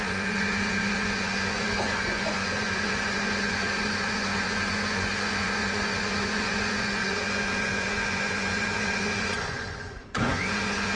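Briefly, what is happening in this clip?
Panasonic countertop blender puréeing deseeded chillies with a little water. After a few light clicks of handling.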